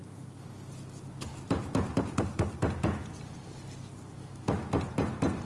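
Rapid sharp knocks, like blows on a board or counter: a run of about seven quick strikes about one and a half seconds in, then a run of four more near the end.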